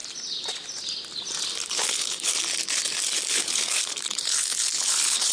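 Plastic wrapper of a Chocoramo snack cake crinkling close to the microphone as it is opened. A dense run of crackles starts about two seconds in.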